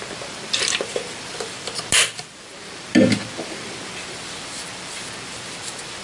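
Small handling noises from a toner bottle: light rustling, then a sharp plastic click and, about a second later, a duller knock.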